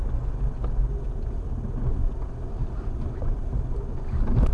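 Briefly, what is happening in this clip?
Jeep engine running steadily at low speed on a snowy trail, heard from inside the cab.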